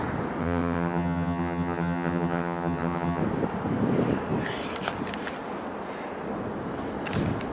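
Steady outdoor background noise, a mix of wind and distant vehicles, with a few clicks from the camera being handled about four and a half seconds in and again near the end.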